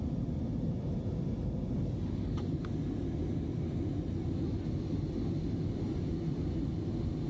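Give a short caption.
Jet airliner cabin noise during the climb after take-off: a loud, steady, low rumble of the engines and rushing air.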